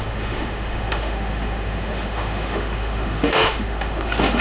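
Wooden sideboard drawers and cabinet doors being opened by hand: a few light clicks, then a sharper knock about three and a half seconds in and a couple of smaller knocks near the end, over a steady low hum.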